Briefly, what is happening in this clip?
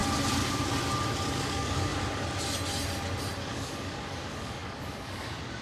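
Union Pacific diesel locomotives leading a double-stack intermodal freight train.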